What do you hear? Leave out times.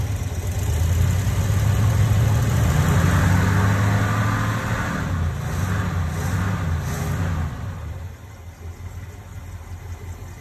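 1969 Ford F250's V8 engine revved at the carburettor.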